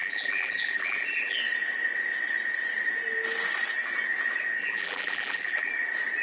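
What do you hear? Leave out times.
Birds and insects: a steady high insect drone with several birds giving short rising chirps.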